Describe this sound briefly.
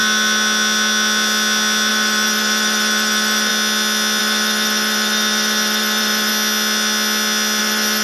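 Electric air compressor running steadily with an even hum, pumping up its tank as the pressure builds.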